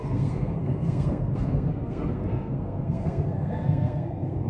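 Chennai Metro train running, heard from inside the carriage as it moves out of a station: a steady rumble with a faint motor whine and a few light clicks.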